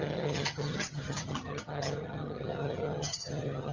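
Metal spatula clinking and scraping on a steel griddle plate: a quick run of sharp clinks through the first half and another cluster near the end, over a steady background hum.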